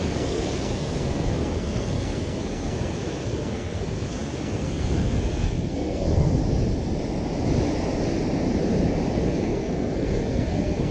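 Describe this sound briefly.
Ocean surf breaking and foaming over rocks: a continuous loud rush of water, with wind buffeting the microphone.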